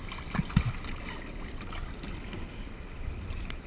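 Water sloshing and splashing around a kayak in shallow surf, with wind on the camera microphone and two short low thumps a little after half a second in.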